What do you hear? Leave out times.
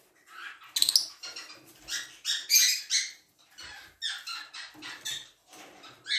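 Lovebirds chirping: short, high-pitched chirps in quick bursts.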